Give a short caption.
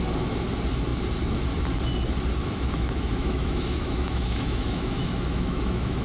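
Steady running noise inside a moving Bombardier MultiLevel commuter coach: a low, even rumble of the wheels on the rails with no distinct knocks or breaks.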